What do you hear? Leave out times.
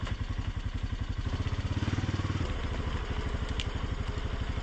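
ATV engine running quietly.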